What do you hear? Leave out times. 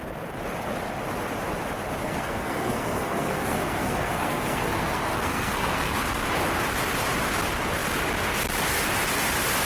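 Wind rushing over the microphone of a skier's point-of-view camera on a fast downhill run, mixed with the skis running on hard-packed snow.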